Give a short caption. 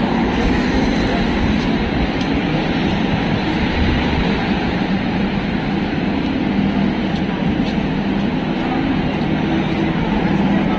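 Busy city-street ambience: passers-by talking and steady road traffic, with no pauses.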